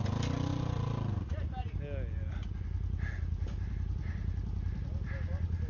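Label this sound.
UTV engine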